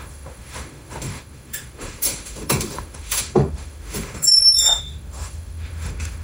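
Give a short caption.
Metal wire pet cage door being handled and opened: scattered light clicks and rustles.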